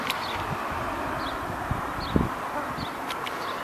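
Outdoor ambience by a canal: a steady hiss with faint high chirps recurring throughout, and a few soft thumps of footsteps and camera handling, the loudest about two and a half seconds in.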